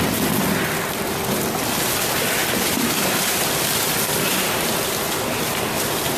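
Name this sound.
body fall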